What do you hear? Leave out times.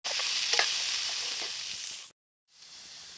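Onions and chopped vegetables sizzling in hot oil in a frying pan, with a spoon clicking and scraping against the pan as they are stirred.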